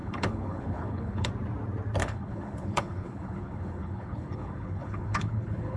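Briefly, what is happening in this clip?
Ratchet wrench clicking and metal clinks as a car battery's terminal clamp is loosened and taken off to disconnect the battery. The clicks are sharp and irregular.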